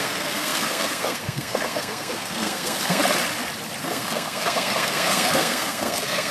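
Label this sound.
waves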